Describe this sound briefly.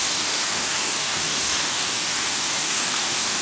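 Creek water pouring over the top of a waterfall and down a rocky cascade: a loud, steady rush of whitewater.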